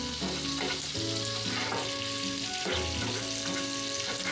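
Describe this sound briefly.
Grilled cheese sandwiches frying in butter in a nonstick skillet, a steady sizzle.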